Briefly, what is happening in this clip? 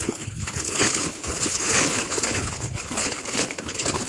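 Bags and sacks rustling and crinkling as a man rummages through them by hand, in uneven bursts throughout.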